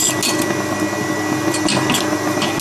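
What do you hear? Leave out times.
Metal spoon stirring in a small stainless steel saucepan, clinking and scraping against the pan's sides in irregular bursts with short pauses. The pan holds olive oil with grated beeswax melting in it over low heat.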